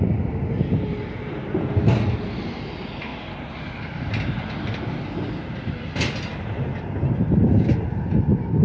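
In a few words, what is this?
street traffic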